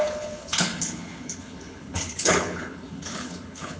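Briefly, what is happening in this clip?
Water splashing and running in uneven gushes while a baby monkey is washed by hand, with a few sharp knocks in between.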